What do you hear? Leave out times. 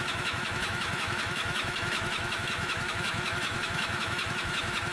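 Honda CB250 Nighthawk parallel-twin engine cranked over by its starter with the throttle held wide open for a compression test.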